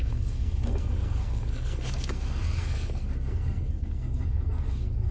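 Steady low rumble of a car idling, heard from inside the cabin, with faint chewing of a bite of crispy fried chicken sandwich.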